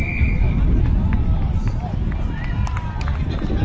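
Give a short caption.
Outdoor football-ground audio dominated by wind rumbling on the microphone.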